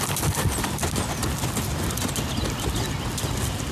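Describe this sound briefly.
A horse's hoofbeats on arena dirt, fading as it moves away.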